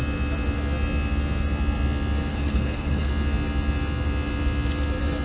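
Airbus A320 jet engines heard from inside the cabin during the climb after take-off: a steady low hum with steady whining tones over it.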